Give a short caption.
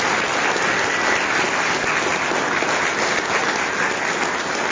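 A congregation applauding steadily.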